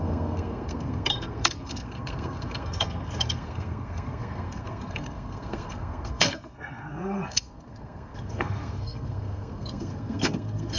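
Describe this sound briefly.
Irregular metallic clicks, clinks and taps of locking pliers and drum brake shoe hardware (shoes, springs and hold-down pins) being handled and fitted on a rear brake backing plate, over a steady low hum.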